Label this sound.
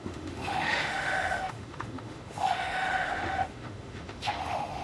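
milk squirting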